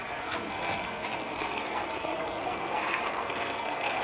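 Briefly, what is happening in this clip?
Bumper-car ride in motion: a loud, steady rumble of the cars running.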